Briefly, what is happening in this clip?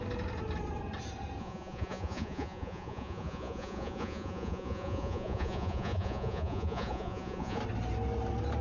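Tractor engine running while pulling a loaded manure spreader.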